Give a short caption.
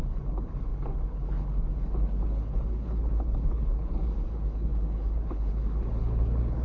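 Car interior recorded by a dashcam while driving.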